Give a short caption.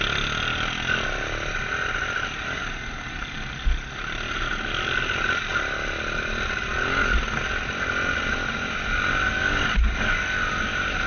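Pit bike engine running as the bike is ridden over a leaf-covered forest trail, with a few sharp knocks and clatter from bumps.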